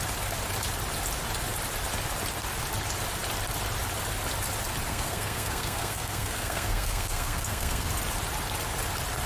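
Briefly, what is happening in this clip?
Steady rain downpour, with many individual drops ticking sharply on a surface.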